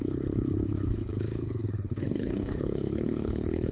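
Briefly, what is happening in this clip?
Kawasaki KLX pit bike's single-cylinder four-stroke engine running under way on a dirt trail, heard from the rider's onboard camera. The engine revs up and eases off several times as the throttle opens and closes.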